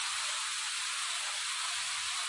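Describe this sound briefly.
Waterfall: a steady, even rush of falling water, mostly a high hiss, with a faint low rumble coming and going.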